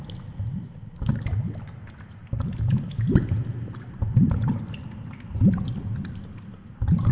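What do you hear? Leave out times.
Underwater water noise picked up by a camera in its housing on a deep-water fishing line.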